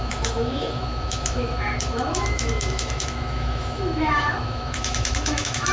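Small plastic button clicks from a ring light's in-line control switch, pressed one at a time and then in a quick run of about ten a second near the end, as the light is cycled through its brightness and colour settings. A faint voice is heard in the background.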